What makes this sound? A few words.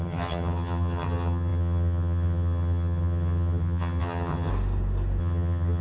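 skid steer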